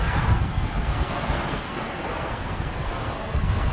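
Wind buffeting the microphone in a steady, gusty rumble over small waves washing in shallow water.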